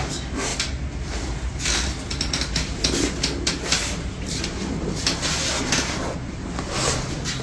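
Rustling and creaking of a person shifting on a leather treatment couch, clothing brushing against the cover, in many short irregular rustles over a low steady hum.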